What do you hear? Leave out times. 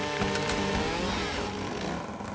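Stihl chainsaw running under load.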